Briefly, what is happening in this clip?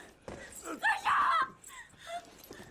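Distressed shouting and crying: a man's urgent shout.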